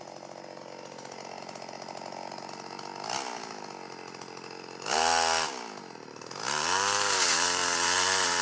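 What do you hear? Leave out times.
Chainsaw running at high revs.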